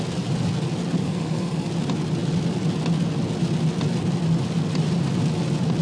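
Car cabin while driving in heavy rain: steady engine hum and wet-road tyre noise, with rain on the windscreen and the wipers sweeping, and a sharp click about once a second.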